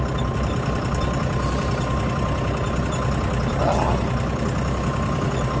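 John Deere 5310 GearPro tractor's diesel engine running steadily under a laser land leveller, a low drone with a thin, even whine above it.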